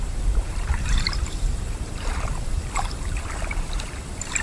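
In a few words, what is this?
ocean surf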